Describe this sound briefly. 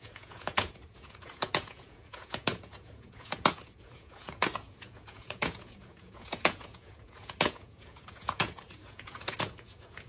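A tarot deck shuffled by hand.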